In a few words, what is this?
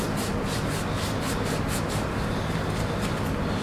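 rag wiping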